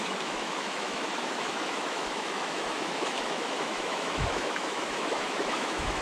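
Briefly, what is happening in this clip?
Shallow stream running over stones, a steady rushing babble of water, with a few brief low bumps.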